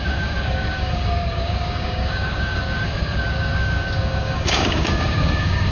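Rock-crawling Toyota 4Runner's engine running at low speed with a steady whine over it, then a single loud bang about four and a half seconds in as the rig lurches up the rock ledge.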